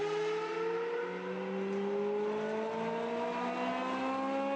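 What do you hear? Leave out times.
Pagon PP-081 thickness planer being switched on.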